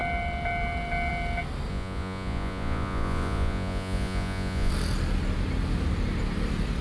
Mingde St., Huatan Township - in the railroad crossing
in the railroad crossing, The train runs through
Changhua County, Taiwan, 18 March